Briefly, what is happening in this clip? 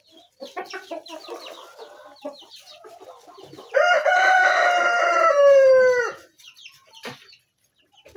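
Sasso cockerels clucking sporadically as they come into the pen, the calls growing busier as more of them arrive.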